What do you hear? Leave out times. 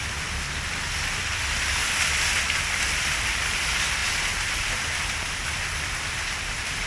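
Steady outdoor background noise.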